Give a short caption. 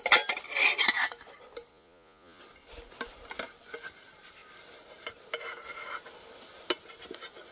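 Metal camping pots, lids and a kettle clinking and knocking in scattered short strikes as they are nested together and packed into a fabric stuff sack, over a steady high chirring of insects.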